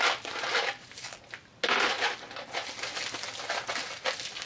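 Hands working at a small metal storage tin whose lid is stuck, giving several short, hissy bursts of handling noise.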